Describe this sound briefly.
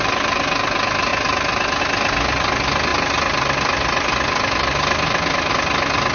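Sinotruk HOWO tractor truck's diesel engine idling steadily.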